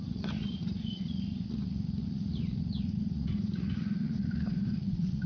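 A steady low motor-like rumble that builds slightly, with a few short high chirps, some falling in pitch, over it.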